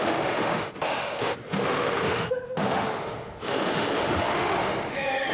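A power tool cutting through lines in a car's engine bay, in two long runs of about three seconds and two seconds, each fading as it goes. Voices come in near the end.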